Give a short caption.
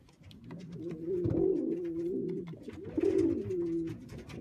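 Cuban thief pouter pigeon cooing in repeated wavering phrases.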